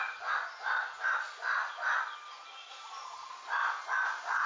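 A series of short animal calls repeated about twice a second, in one run through the first couple of seconds and three more calls near the end after a pause.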